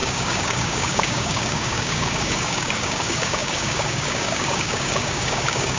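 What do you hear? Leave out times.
Steady rushing, trickling noise of running water, like a small stream.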